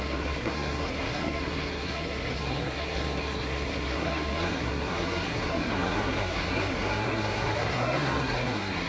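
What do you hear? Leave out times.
Yamaha YFZ450 sport quad's single-cylinder four-stroke engine running under way on a dirt trail, its note rising and falling with the throttle several times.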